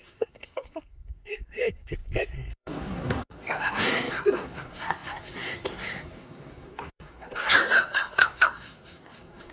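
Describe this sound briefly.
Person laughing in short repeated bursts.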